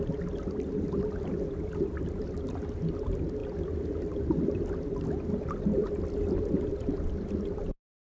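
Water bubbling and churning steadily, with small scattered pops. It cuts off suddenly about seven and a half seconds in.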